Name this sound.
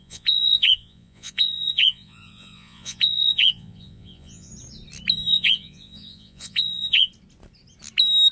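tailorbird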